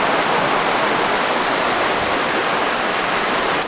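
Steady rushing noise, even and unbroken throughout, that drops away just before the end.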